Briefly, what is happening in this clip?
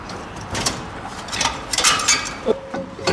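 Metal-on-metal clinks and knocks of a turbocharger and its exhaust pipework being handled and offered up in an engine bay, as the V-band flanges are tried for fit.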